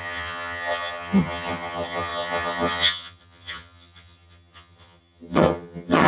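Small handheld torch hissing steadily as it is passed over the wet acrylic pour, shut off with a sharp click about two and a half seconds in. Two loud, sharp clicks about half a second apart near the end.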